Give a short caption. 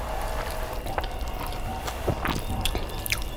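Close-miked eating sounds: wet chewing and mouth clicks on a mouthful of rice and curry, with fingers squelching through rice and gravy on the plate.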